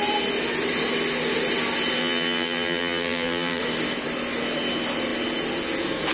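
Steady whirring hum from the SYM VF3i motorcycle with its temperature warning light on, typical of the engine idling with the radiator cooling fan running.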